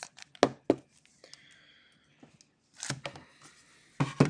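Sharp knocks and clicks of clear plastic trading-card holders being handled on a table, with a soft rustle of foil card packs in between.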